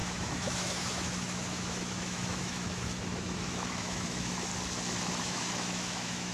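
Water rushing past the bow of a sailboat under way, with wind on the microphone and a steady low hum underneath.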